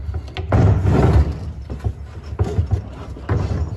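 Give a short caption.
Irregular clunks, knocks and rattles of a metal power-window regulator box and its window assembly being handled and shifted on a workbench.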